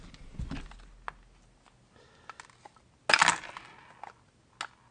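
Plastic housing of a Ryobi P201 cordless drill being taken apart by hand: scattered small clicks and rattles, then a loud crackling scrape a bit over three seconds in as the motor and gearbox are pulled free of the clamshell.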